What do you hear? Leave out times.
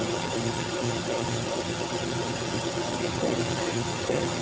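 Steady electrical hum made of several fixed tones.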